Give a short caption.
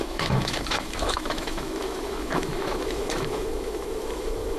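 Metal tools and machine parts clinking, tapping and scraping irregularly as machinery is repaired by hand, over a steady low hum.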